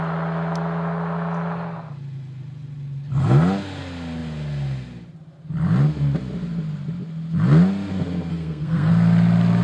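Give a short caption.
Jeep Wrangler's V6 through a Flowmaster American Thunder cat-back exhaust with an HP2 muffler, accelerating with the exhaust note rising steadily.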